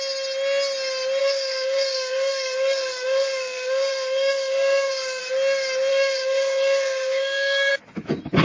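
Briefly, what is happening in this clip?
Handheld rotary tool spinning up to a steady high whine, its pitch wavering slightly as the small bit grinds notches into the spine of a steel file blade.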